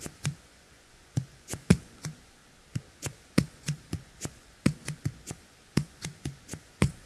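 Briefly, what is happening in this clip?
Fingertips coated with the sticky resin of a Yōkai Kemuri toy being pressed together and pulled apart right at a dummy-head microphone's ear.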